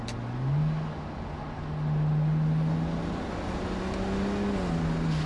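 BMW E92 335i's twin-turbo straight-six pulling hard under acceleration, heard from inside the cabin. The engine note steps up about half a second in, climbs a little further, then falls back near the end as the revs drop.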